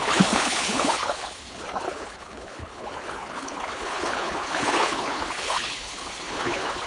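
Calm sea water lapping and washing in the shallows, with small splashes, swelling about a second in and again around five seconds.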